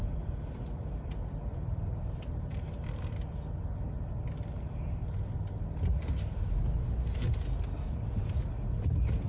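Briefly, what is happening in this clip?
A car driving, heard from inside the cabin: a steady low rumble of engine and road noise.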